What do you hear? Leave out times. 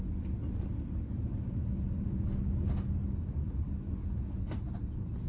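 Bus running on the road: a steady low rumble of engine and tyres, with scattered clicks and rattles.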